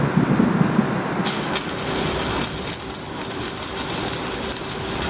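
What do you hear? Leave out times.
Stick (MMA) arc welding.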